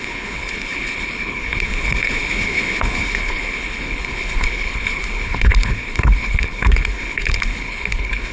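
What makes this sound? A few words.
river water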